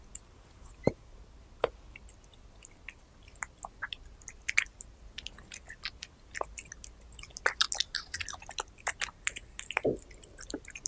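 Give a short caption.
A cat chewing raw meat close to a small microphone.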